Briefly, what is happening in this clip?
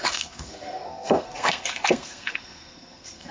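Kitchen knife cutting down through a slab of soft raw vegan-ham dough in a plastic bag on a wooden cutting board. The blade gives a few faint, short knocks and scrapes, scattered irregularly.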